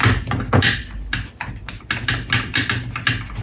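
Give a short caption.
Cordless drill-driver running in short bursts to drive screws, its motor whining and rising in pitch as it spins up, with clicks and clatter of screws and handling in between.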